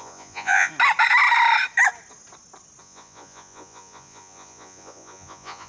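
A rooster crows once: a single crow about a second and a half long, starting about half a second in.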